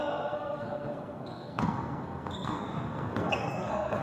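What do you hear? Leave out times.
Basketball being dribbled and passed on a wooden gym floor, with a few sharp bounces and many short, high sneaker squeaks as players move.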